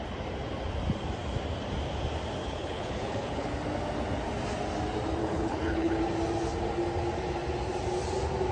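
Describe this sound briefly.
A JR East E233-1000 series Keihin-Tōhoku Line electric train running past on a steel-and-concrete elevated viaduct. Steady rumble of the wheels and cars.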